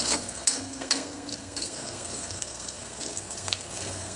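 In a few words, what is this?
frying garlic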